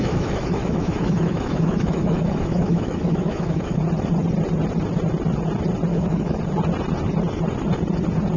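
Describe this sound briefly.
Boat motor running at a steady speed as the boat moves through the marsh, an even drone with wind buffeting the microphone.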